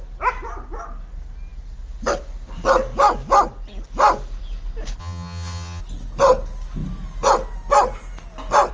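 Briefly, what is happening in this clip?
Kennelled shelter dogs barking in short bursts, on and off, with pauses between.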